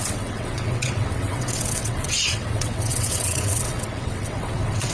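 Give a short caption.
A small toy car handled and set down on a hard floor: a few light plastic clicks and short scrapes.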